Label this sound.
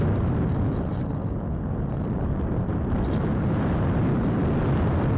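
RC plane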